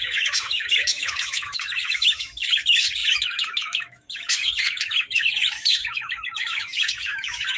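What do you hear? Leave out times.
A group of budgerigars chattering continuously: fast, busy warbles, chirps and squawks overlapping.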